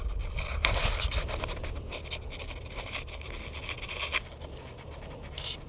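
Scratching and fine clicking of fishing pliers working a hook loose from a small bass's mouth. It starts about a second in, runs for about three and a half seconds and stops, with one more brief scratch near the end, over a steady low rumble.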